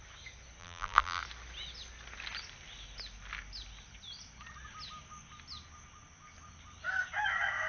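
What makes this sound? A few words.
rooster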